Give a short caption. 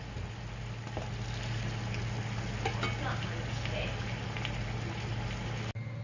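Chicken pieces sizzling and frying in a pan as they are stirred.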